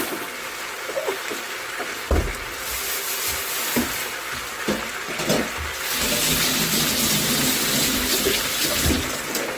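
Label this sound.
frying pan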